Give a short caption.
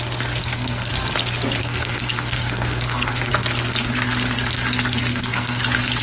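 Egg frying in avocado oil in a nonstick skillet: a steady sizzle thick with fine crackling pops, over a low steady hum.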